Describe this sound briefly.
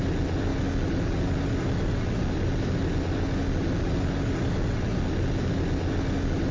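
Car driving at highway speed, heard from inside the cabin: a loud, steady drone of engine hum with road and wind noise.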